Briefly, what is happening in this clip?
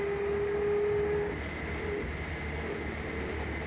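Škoda 15Tr03/6 trolleybus heard from inside the passenger cabin.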